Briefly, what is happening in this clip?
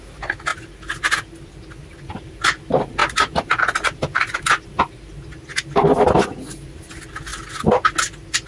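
Screwdrivers being pushed into black plastic holder racks: scattered sharp clicks and clacks of shanks and handles against the plastic.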